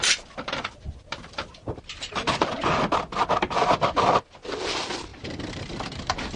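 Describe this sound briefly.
Tile-setting work heard in short, abruptly cut clips: a rubber mallet knocking a ceramic wall tile into place, tiles being handled and laid, and a straightedge scraping across wet mortar.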